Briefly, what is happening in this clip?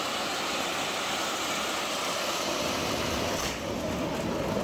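A row of ground firework fountains (gerbs) lit together.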